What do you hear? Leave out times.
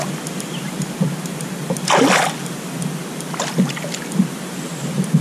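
Splashing and handling noise around a fishing kayak as a small fish is brought in, in short bursts.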